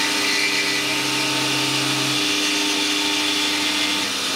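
Citizen L20X Swiss-type CNC lathe machining a brass part: a steady hiss with faint motor hums underneath, one of which stops about halfway through and others shortly before the end.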